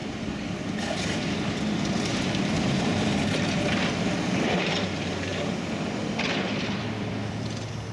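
Komatsu PC210LC tracked excavator's diesel engine running as the machine moves over brick rubble, with scattered knocks and crunches of rubble and steel tracks. It settles into a steady engine drone in the last few seconds.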